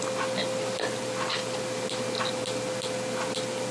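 Apple TV remote buttons clicking while navigating on screen: one louder click about a second in, then a run of light clicks about every half second. A faint steady hum lies under them.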